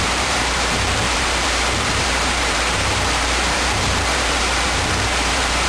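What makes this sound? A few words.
computer fan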